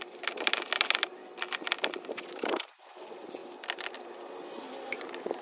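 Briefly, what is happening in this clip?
Paintbrush strokes on plywood: bristles scraping across the wood in repeated short strokes, with a faint steady hum underneath.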